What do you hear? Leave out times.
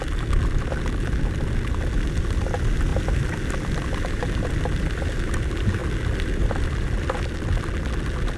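Wind rush and heavy rain on a helmet camera's microphone while riding a motor scooter through a storm, a steady low rumble with raindrops ticking against the microphone.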